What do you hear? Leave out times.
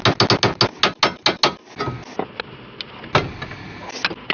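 Air impact wrench run in short bursts on wheel and suspension fasteners, among metal clanks, knocks and scrapes as parts come off.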